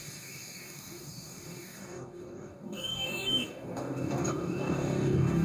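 Fanuc Tape Drill Mate Model T CNC drilling machine running: a steady high whine, a brief ringing tone about three seconds in, then louder motor and drive noise building from about four seconds in.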